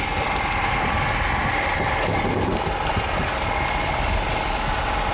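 Steady drone of an engine running aboard a small fishing boat: a low rumble with a constant whine on top.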